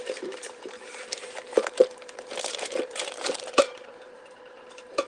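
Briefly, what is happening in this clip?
Plastic grain-filled mushroom grow bags crinkling and rustling in irregular bursts as they are handled and packed into a metal pressure-cooker pot.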